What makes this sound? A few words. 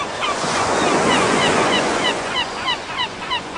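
ocean waves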